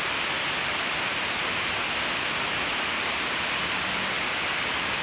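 Steady, even hiss with no distinct strokes or changes: background noise on the recording.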